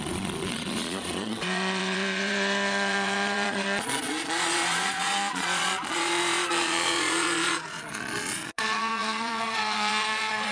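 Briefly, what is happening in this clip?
Honda Civic EG hatchback drag car's engine running loud and rough in the staging lanes.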